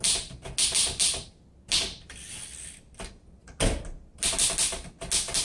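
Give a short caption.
1942 Royal Companion manual typewriter being typed on.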